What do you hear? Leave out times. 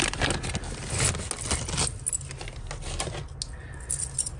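Clear plastic bag crinkling as it is opened, with metal costume-jewellery beads clinking and jangling as a cord necklace is handled.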